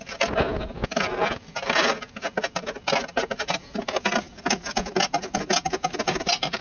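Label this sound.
scraping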